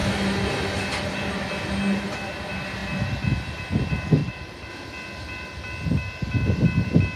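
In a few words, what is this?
freight train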